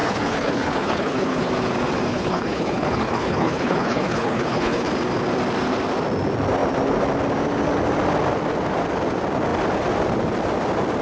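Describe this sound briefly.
Motorcycle engine running at road speed under heavy wind and road noise on the microphone.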